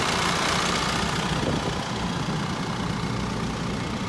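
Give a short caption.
Hino Dutro truck engine idling steadily, its level rising and falling, with a few brief knocks.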